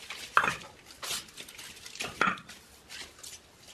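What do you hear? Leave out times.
Irregular knocks, clinks and scrapes as bricks are set down and a metal trowel pries a thin sheet-metal mould away from a freshly cast cement planter.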